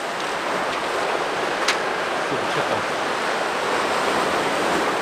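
Sea waves breaking and washing over a rocky shore, a steady rushing surf. A single sharp click comes about one and a half seconds in.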